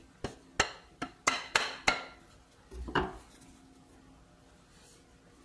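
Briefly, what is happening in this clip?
Clinks and taps of steel driveshaft parts being handled.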